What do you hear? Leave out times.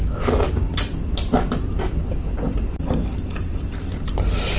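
Close-miked chewing and wet mouth smacks of a person eating saucy chicken masala curry, with short clicks scattered throughout.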